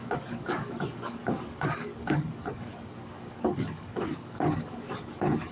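Metal spoon scraping and clinking against a perforated stainless steel colander while mashing potatoes, in irregular strokes about twice a second with a short pause midway.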